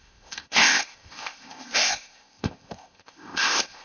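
Packing tape pulled off its roll in three short, rasping pulls as it is wound around a plastic-covered bucket to seal it, with the plastic sheet rustling between pulls.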